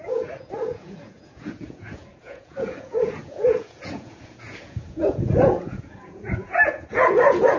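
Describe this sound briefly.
A dog barking repeatedly in runs of short barks.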